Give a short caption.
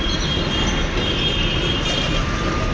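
Outdoor ambience.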